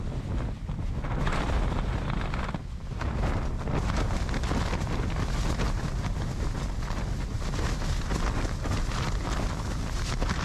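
Storm-force wind buffeting a tent in gusts, with heavy wind rumble on the microphone and quick flapping of the tent fabric close by. The sound cuts off suddenly near the end.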